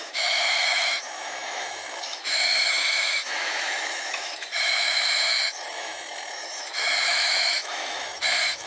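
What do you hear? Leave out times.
Breathing through a firefighter's SCBA mask and regulator.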